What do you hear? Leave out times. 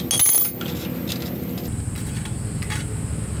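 Scattered metal clicks and clinks from a rusted kids' bicycle's steel training-wheel bracket being handled and worked off the rear wheel.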